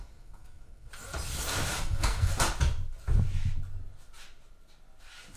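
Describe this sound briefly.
Cardboard box and foam packing rustling and scraping in irregular spells while a heavy steel three-ton low-profile floor jack is worked out of its box, with dull thumps and knocks as the jack is shifted and set down.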